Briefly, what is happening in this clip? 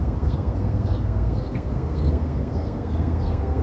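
City street ambience: a steady low rumble of traffic.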